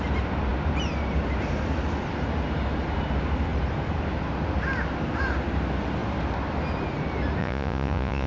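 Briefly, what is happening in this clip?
Steady low rumble of distant road traffic, with short, high bird calls that slide down in pitch scattered through it.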